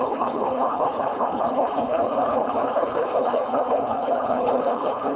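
Sound-equipped HO-scale New York Central steam locomotive model, its sound decoder chuffing in a steady, quick rhythm as it runs.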